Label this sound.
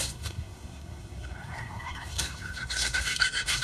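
chicken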